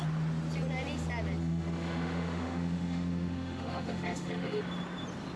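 Car idling at a drive-thru window: a steady low hum in the cabin, under faint voices.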